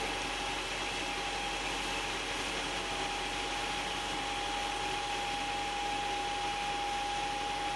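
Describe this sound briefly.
Fire engine running its engine-driven pump to feed the hoses: a constant engine drone with a steady high whine.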